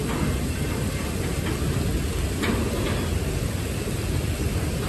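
Freight train of autorack cars rolling past, a steady low rumble of wheels on rail mixed with the hiss of rain.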